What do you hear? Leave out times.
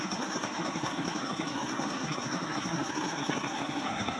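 Diesel engine of a truck-mounted concrete pump (Mercedes-Benz Actros 4141 chassis) running steadily.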